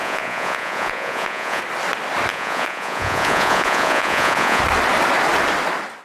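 Audience applauding in a hall, with one clapper close to the microphone standing out in an even beat of about three claps a second while the applause swells. The sound cuts off abruptly near the end.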